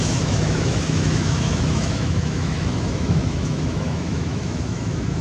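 Steady rushing outdoor background noise with a low rumble underneath and no clear animal calls.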